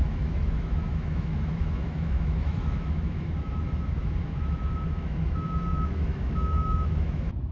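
Construction vehicle's reversing alarm beeping about once a second, growing louder, over the steady low rumble of a car driving, heard from inside the car.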